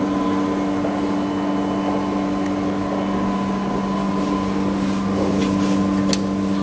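Steady machinery hum: a low drone with a faint higher whine over it, and a couple of light clicks about two-thirds of the way through.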